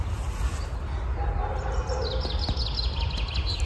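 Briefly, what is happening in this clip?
Outdoor ambience of steady low wind rumble on the microphone.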